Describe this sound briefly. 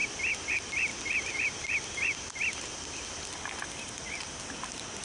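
Outdoor nature ambience.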